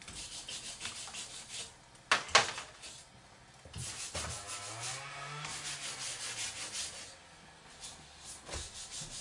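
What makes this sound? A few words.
scrubbing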